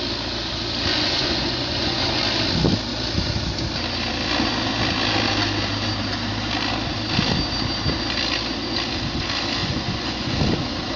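Tractor-powered hammer mill running steadily as it grinds dry maize stalks into chaff, with the tractor engine's steady hum underneath.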